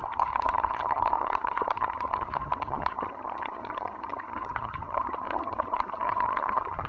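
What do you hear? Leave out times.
Water gurgling and sloshing against the microphone.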